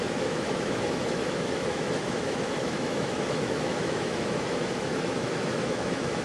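Bard wall-mounted air conditioner running steadily just after start-up with its newly replaced compressor: a loud, even rush of fan air over the hum of the compressor.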